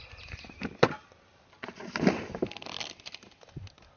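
Rustling and crinkling of a tent's packaging being handled, with scattered light taps and knocks; the sharpest tap comes about a second in and a longer rustle a little after two seconds.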